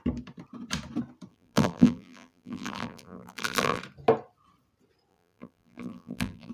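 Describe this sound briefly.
Irregular clicks, taps and scraping from a screwdriver and hands working on metal chassis parts and an amplifier circuit board with an aluminium heatsink, with a few louder rattling stretches.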